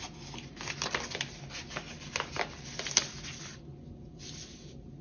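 Sticker sheets and paper being handled: a scatter of small crinkles, ticks and peeling sounds as stickers are lifted and pressed down.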